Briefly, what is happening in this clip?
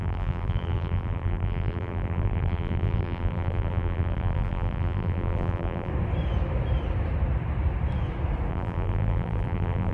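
Steady low outdoor rumble, with short high bird chirps now and then.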